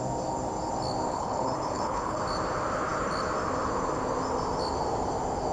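Night insects, cricket-like, chirring steadily with short chirps about once a second. A soft rushing noise swells up to a peak midway and fades away again.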